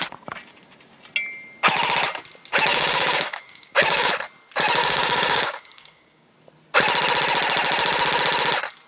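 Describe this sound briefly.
Echo1 AK74U airsoft electric gun firing on full auto.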